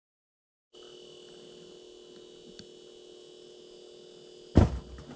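About a second of dead silence, then a steady hum with a faint high whine. A single sudden loud thump comes about four and a half seconds in.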